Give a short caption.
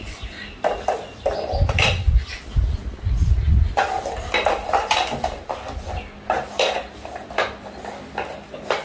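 Pet food bowls, a metal one full of kibble and a plastic one, knocking and clattering on the floor as puppies nose and push them.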